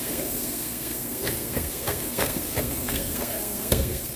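Steady hiss of running water, with a string of knocks and taps from a fish and a knife being handled on a plastic cutting board. The sharpest knock comes near the end, as the knife goes into the fish.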